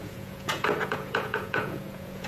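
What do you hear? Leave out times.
Small irregular clicks and light knocks from a screwdriver working a screw and plastic parts being handled, as the control board is taken out of an air conditioner's indoor unit, with a handful of louder knocks spread through.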